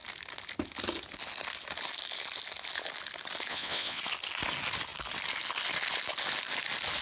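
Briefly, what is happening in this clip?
Clear plastic packaging crinkling and rustling in irregular bursts as the bagged cleaning cassette is handled.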